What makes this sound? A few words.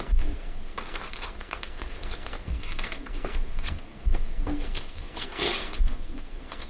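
card pack wrapper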